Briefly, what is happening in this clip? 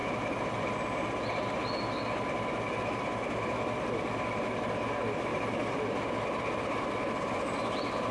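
Heritage diesel train running steadily.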